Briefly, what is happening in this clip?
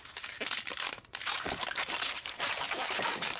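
Pink 160 latex modelling balloon being rubbed and twisted by hand into small pinch-twist bubbles, making a dense, irregular crackling of latex against fingers and against itself.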